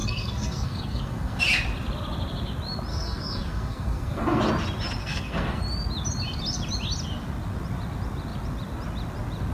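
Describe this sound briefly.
Small birds chirping in short scattered bursts of high calls over a faint, steady low rumble of outdoor background noise.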